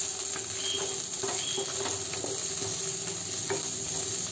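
Chopped onions and carrots sizzling in oil in a nonstick wok over high flame, stirred with a wooden spatula whose irregular strokes scrape across the pan.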